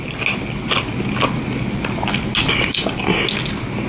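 Close-miked chewing of sushi rolls: soft wet mouth sounds with scattered sharp clicks, the loudest two about two and a half and three seconds in.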